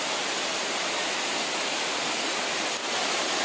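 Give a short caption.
A heavy torrent of floodwater from the Bhairavakona waterfall rushing over stone steps and rocks, a steady loud rush of water.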